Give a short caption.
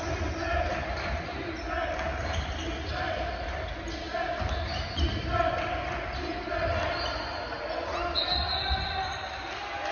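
Basketball dribbling on a hardwood gym floor during live play, with players' sneakers and indistinct shouting voices, all echoing in a large gymnasium.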